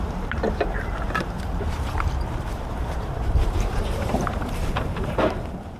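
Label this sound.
electric ratchet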